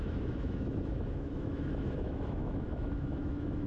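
Motor scooter riding along a road, its engine humming steadily under wind noise on the microphone.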